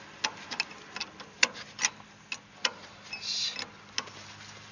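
Wrench clicking and clinking against the bolt and chain sprocket of a round baler's chain drive as the shear bolt is worked on: irregular sharp metallic clicks, with a low steady hum underneath and a brief hiss about three and a half seconds in.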